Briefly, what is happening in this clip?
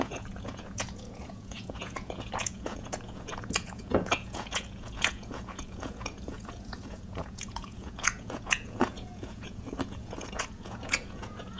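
Close-miked chewing of hand-fed mouthfuls of khichuri rice mixed with raw cucumber and carrot salad: wet chewing with many short, sharp crunches. A low steady hum lies underneath.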